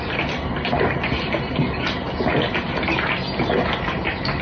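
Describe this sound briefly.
A person gulping a drink down from a plastic bottle without stopping.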